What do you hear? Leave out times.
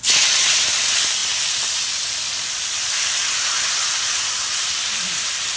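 Pork belly sizzling on a hot round griddle pan, a steady frying hiss.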